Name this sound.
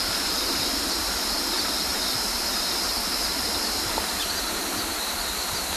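insects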